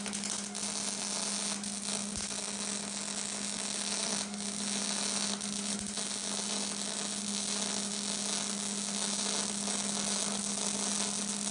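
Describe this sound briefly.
MIG welder arc crackling as it lays beads on steel square tubing, in two runs.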